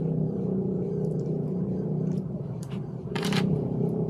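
Sikad-sikad (jumping snail) shells clicking and scraping as fingers pick the meat out of them, over a steady low hum. A short, louder scrape comes about three and a half seconds in.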